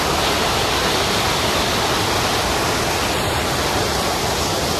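Flood-swollen river water pouring over a weir and churning down over rocks: a steady, loud rush of white water.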